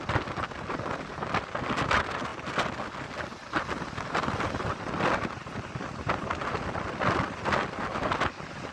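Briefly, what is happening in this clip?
Wind buffeting the microphone of a camera held out of a fast-moving vehicle, crackling with frequent short gusts over a steady rush of road and traffic noise.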